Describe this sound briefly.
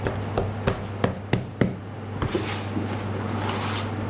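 Hands patting and pressing a crumbly biscuit filling flat in a shortcrust-lined aluminium baking tray: an irregular string of sharp taps and knocks, with a few brief rubbing sounds as the surface is smoothed, over a steady low hum.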